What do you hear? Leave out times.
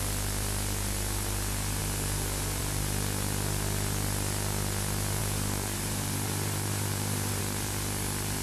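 Steady hiss with a low mains hum and its overtones, the noise of a degraded videotape transfer; no other sound stands out.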